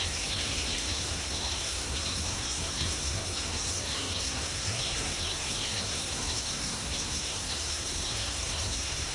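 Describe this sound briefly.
Dawn chorus of crickets and birds: the crickets' steady high trill runs on without a break, while birds call over it in many short, quick chirps that fall in pitch. A low steady rumble sits underneath.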